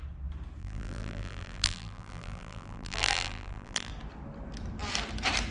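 Cordless driver slowly running in the T30 Torx bolts of a camshaft retainer plate: a low motor hum with a few short, sharp clicks and rattles.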